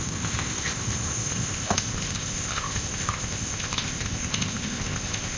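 Chewing and crunching on cooked baby crocodile, a few sharp crunches scattered through it, over a steady high insect drone and a steady low rumble.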